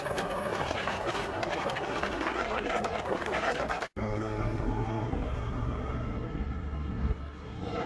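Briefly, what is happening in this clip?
Car driving at speed, with wind rushing over the microphone and road noise.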